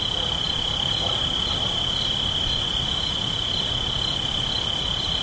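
Steady high-pitched cricket-like trill over a low hiss, cutting off suddenly at the end.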